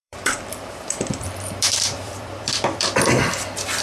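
Metal parts of an OS 120AX model glow engine handled on a bench: a string of sharp clicks and knocks as the cylinder head is lifted off and set down on the mat, over a faint steady hum.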